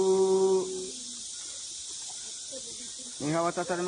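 A voice holding one long, steady chanted note that ends about a second in, followed by faint hiss until speech begins near the end.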